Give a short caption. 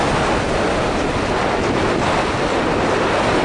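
Steady, loud rush of wind over the onboard camera microphone of a small FPV flying wing gliding low to land, with no motor tone heard.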